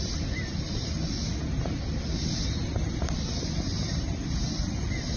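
Outdoor marsh ambience: a steady hiss over a low rumble, with a high drone that swells and fades about once a second. Two faint short chirps and a few clicks, the sharpest about halfway through, stand out from it.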